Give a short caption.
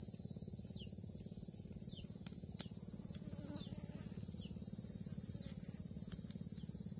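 Steady high-pitched drone of tropical cicadas.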